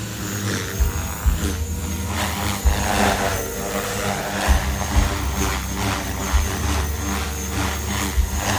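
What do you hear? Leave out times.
Gaui X3 electric RC helicopter in flight, its motor and rotor giving a steady high whine over a lower drone. Irregular low thumps and rumbles run through it.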